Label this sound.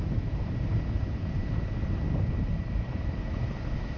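wind noise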